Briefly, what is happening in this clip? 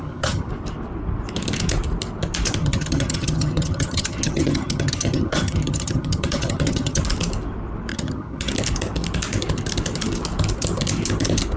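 Typing on a physical keyboard attached to a tablet: a steady run of key clicks, broken by a few short pauses.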